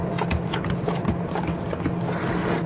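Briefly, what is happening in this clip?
Playing cards being dealt one at a time from the deck onto piles on a felt-covered table.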